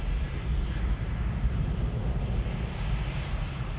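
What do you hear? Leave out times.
Ryanair Boeing 737's jet engines: a steady low rumble.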